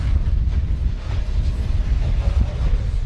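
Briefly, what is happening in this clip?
CSX freight train passing close by.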